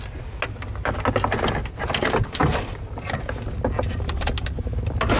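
Light plastic clicks and knocks of a car stereo head unit and its wiring-harness connectors being handled in the dashboard opening, with a brief rustle near the end, over a low steady hum.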